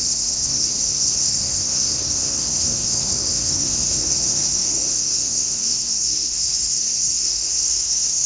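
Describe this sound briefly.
Cicada singing at close range: one continuous, steady, high-pitched buzz with no pauses.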